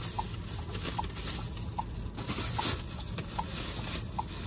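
Car turn-signal ticking evenly, about one tick every 0.8 seconds, over the low hum of the cabin and idling engine, with some brief rustling.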